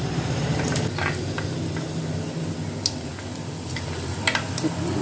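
Fennel and fenugreek seeds frying in hot oil in a clay pot, giving scattered faint pops and ticks over a steady low hum.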